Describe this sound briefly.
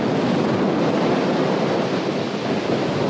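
Wind blowing over the microphone: a steady rushing noise.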